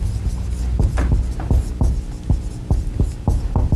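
Handwriting with a pen: a quick, irregular series of short taps and scratches as symbols are written out, over a faint low hum.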